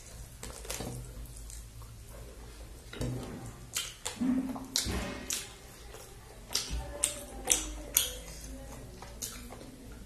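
Close-miked eating sounds of a person eating rice and curry by hand: fingers mixing food on a plate and chewing, with many small sharp clicks and smacks. Near the end dal is poured from a small bowl onto the plate.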